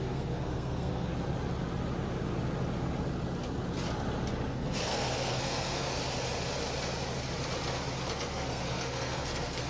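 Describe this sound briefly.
Renault Premium truck's diesel engine idling steadily.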